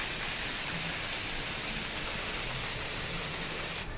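Steady, even hiss of falling water that cuts off abruptly about four seconds in.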